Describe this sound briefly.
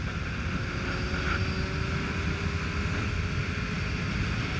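Motorcycle riding at a steady road speed: the engine runs under a steady rush of wind noise. A faint engine tone drifts a little in pitch now and then.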